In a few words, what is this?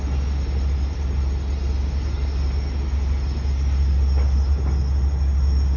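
crickets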